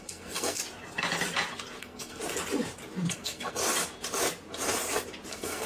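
Close-up eating sounds: noodles slurped and chewed in a string of short slurps, with chopsticks clicking against a plate.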